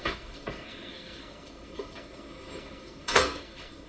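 A few faint taps of a chef's knife on a wooden end-grain cutting board as cooked potatoes are cut, then one sharper knock with a brief high metallic ring about three seconds in as the knife meets the board.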